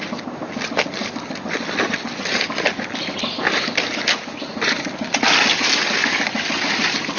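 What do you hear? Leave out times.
Rustling and irregular crackling snaps of dry leaves and twigs, as of someone moving on foot through forest undergrowth.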